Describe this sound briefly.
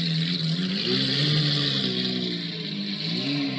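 Lamborghini Aventador V12 engine revving repeatedly, its pitch climbing and dropping again and again, over a steady high hiss.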